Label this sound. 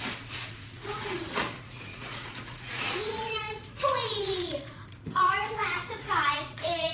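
paper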